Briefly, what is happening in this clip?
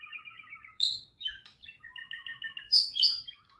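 Budgerigar warbling: a continuous, busy chatter of quick chirps, clicks and short wavering phrases.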